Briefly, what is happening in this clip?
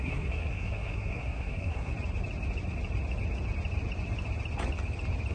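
Steady low rumble of idling truck diesel engines, under a continuous high trill of insects.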